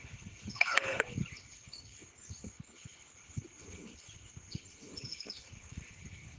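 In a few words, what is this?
bird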